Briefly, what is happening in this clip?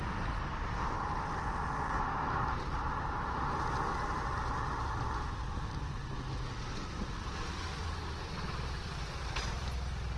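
Motorcycle running along a road at steady speed, its engine note mixed with wind and tyre noise.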